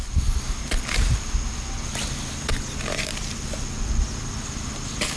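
Digging into dry ground for worms: four sharp knocks at uneven intervals, each a strike into the earth, with low rumbling between them.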